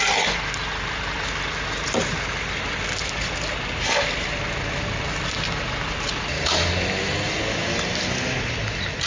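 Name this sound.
shovel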